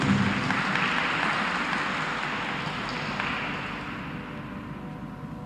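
Audience applauding a figure skating performance, the clapping fading away over several seconds.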